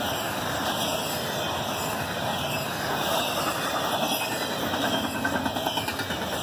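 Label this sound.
freight train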